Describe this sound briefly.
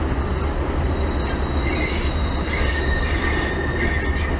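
Steam locomotive and its passenger cars rolling past on the rails, a steady heavy rumble and clatter.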